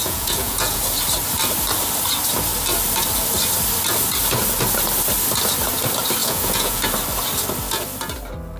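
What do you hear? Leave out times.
Metal spatula scraping and clacking against a steel wok as meat is stir-fried over high heat, over steady loud sizzling.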